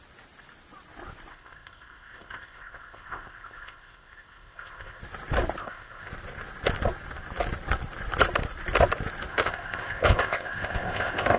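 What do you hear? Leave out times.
Dirt bike riding down a rough dirt trail: the engine runs at a steady low note while the bike knocks and rattles over the ground.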